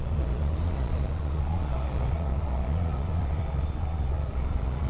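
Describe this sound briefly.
Steady low engine rumble on a ferry's enclosed vehicle deck, from motorcycles idling and moving at walking pace.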